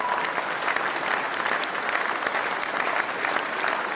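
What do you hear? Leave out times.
Large audience applauding: steady, dense clapping of many hands that keeps up without a break.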